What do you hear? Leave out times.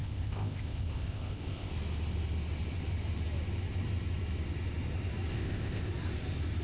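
Diesel locomotive engine running with a steady low rumble.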